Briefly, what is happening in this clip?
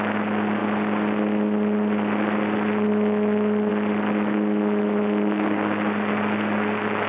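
HobbyZone Super Cub's brushed electric motor and propeller running in flight, heard from a camera on the plane: a strong steady hum over a dense rushing hiss.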